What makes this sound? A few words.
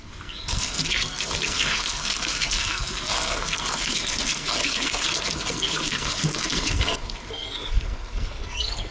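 hose water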